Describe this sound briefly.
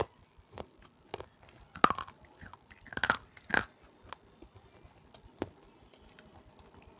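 Close-miked biting and chewing of red slate pencil: irregular sharp cracks and crunches between quieter chewing.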